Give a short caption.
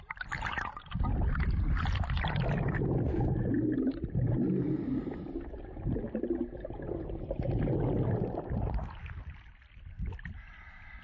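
Scuba diver breathing underwater through a regulator.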